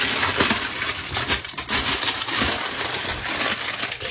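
Aluminum foil crinkling and rustling in irregular crackles as it is peeled away from a slab of baked brownies.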